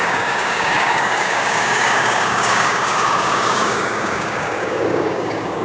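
Four F/A-18 Hornet jets flying over in close formation, their engines making a steady, loud rushing noise. The strongest part of the sound drops lower in pitch over the last couple of seconds as they pass.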